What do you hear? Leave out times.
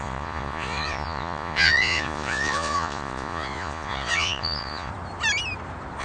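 Gulls calling.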